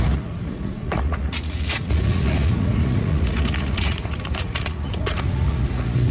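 Plastic wrappers of fishing-dough packets crinkling and tearing open, with several sharp crackles, over a steady low rumble.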